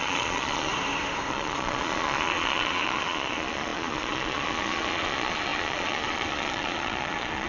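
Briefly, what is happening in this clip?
Boeing 747-400's four turbofan engines running steadily as the jet rolls along the runway after landing: a continuous jet roar with a faint high whine through it.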